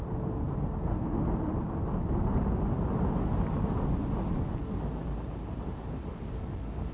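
Strong wind buffeting the microphone: a loud, low rumble that wavers with the gusts.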